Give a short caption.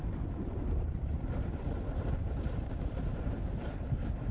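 Wind buffeting the microphone as a steady low rush during a fast downhill slide on snow.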